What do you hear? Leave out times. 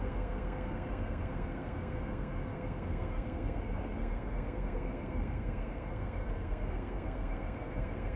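Steady rumble of a train running along the rails, recorded as background ambience, with a faint steady hum running through it.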